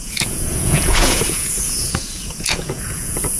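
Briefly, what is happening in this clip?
A spinning rod and reel being handled.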